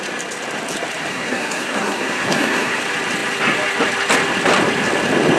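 CNG-powered side-loading refuse truck idling steadily. Several sharp knocks and rattles come from a plastic wheeled cart being pulled over the pavement, in the second half.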